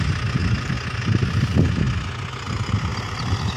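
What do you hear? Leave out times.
Tractor engine running steadily as it tows a tank sprayer with a wide boom.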